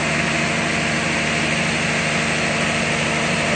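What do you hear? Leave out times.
MWM diesel generator engine running under a salt-water load bank.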